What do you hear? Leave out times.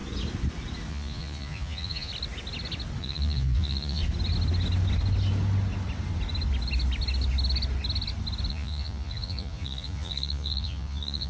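Mallard ducklings peeping.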